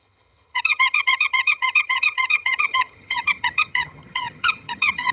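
A squeaky dog toy squeezed over and over, giving a fast, loud run of high squeaks, about eight a second. After about two seconds the squeaks turn sparser and more irregular.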